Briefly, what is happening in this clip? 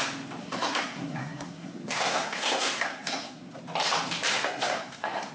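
Siberian husky chewing an empty plastic bottle.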